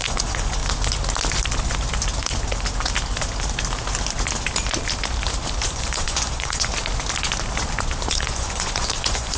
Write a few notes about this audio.
Following a misty, drizzly morning recorded rain drops falling from an Oak tree onto damp ground. Some higher pitched sounds are drops falling onto a metal gate. Tascam DR-05 built-in microphone.